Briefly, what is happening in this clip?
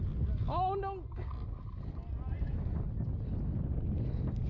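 Wind buffeting the microphone on an open boat at sea, a steady low rumble.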